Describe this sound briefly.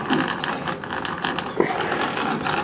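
Automatic-feed gearing in the rebuilt apron of a Craftsman Atlas 12-inch lathe turned by hand, the meshing metal gears giving a steady run of fine, quick clicks.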